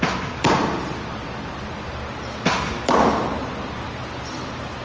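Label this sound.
catcher's mitt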